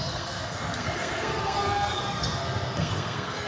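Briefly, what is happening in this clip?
A basketball being dribbled and bouncing on a hardwood gym floor, with voices calling out, all echoing in a large hall.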